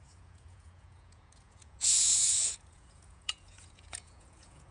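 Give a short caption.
An aerosol can of parts cleaner sprays in eight short bursts of hiss.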